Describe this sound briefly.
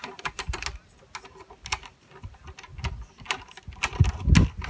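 Irregular knocks, clicks and scrapes of a blue plastic drum being handled and turned over, with a wooden batten pushed through it.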